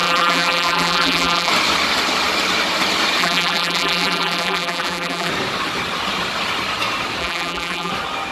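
H0 scale model RENFE Talgo coaches rolling along the track, a steady wheel-on-rail rolling noise that slowly fades as the train moves away.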